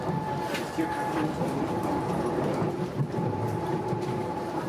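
Docklands Light Railway train running, heard from inside the front car: a steady whine over the rumble of the wheels, with a few sharp clicks as it crosses pointwork.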